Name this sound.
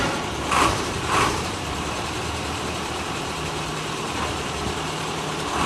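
diesel engine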